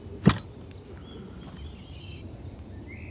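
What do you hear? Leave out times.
Birds chirping in the woods, with scattered sharp clicks and knocks.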